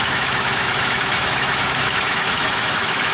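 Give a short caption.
Diesel farm tractor engine running under load, straining to pull a heavily overloaded sugarcane trolley bogged in soft sand.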